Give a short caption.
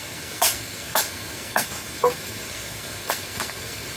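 Machete chopping bamboo.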